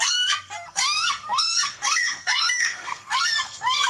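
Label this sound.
puppies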